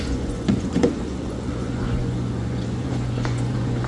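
Steady low hum of a water pump running during an aquarium water change, with faint water sounds and a few light knocks in the first second or so.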